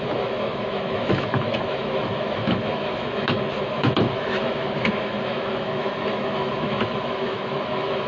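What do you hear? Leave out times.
Scattered clicks and knocks of hand work on a Suzuki Carry's inner door trim and door handle, over a steady droning hum.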